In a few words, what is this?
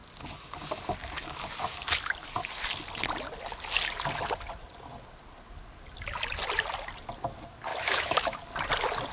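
water splashing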